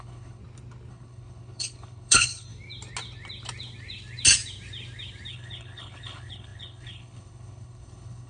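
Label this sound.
throwing knife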